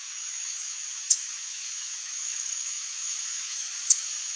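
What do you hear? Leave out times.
A steady high-pitched insect drone, with about eight short, sharp high chips scattered through it as the loudest sounds.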